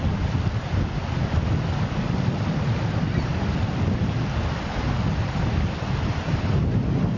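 Fast water rushing and churning over rocks, with wind buffeting the microphone; the sound cuts off abruptly near the end.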